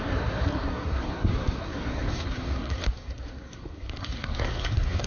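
Bicycle rolling along tarmac and onto a rough, patched path: a low tyre rumble with wind on the microphone and light rattles from the bike. One sharp click about three seconds in.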